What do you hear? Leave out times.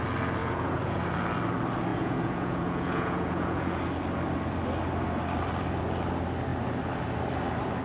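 Light single-engine propeller airplane's engine running with a steady drone.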